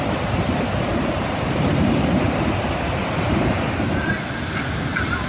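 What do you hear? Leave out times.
Wind buffeting the microphone over the steady rumble of large surf breaking far below.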